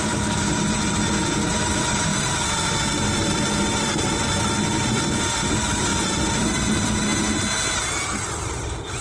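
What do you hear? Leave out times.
Cordless drill running steadily with a motor whine, its bit turning in a broken bolt in an engine's cylinder head.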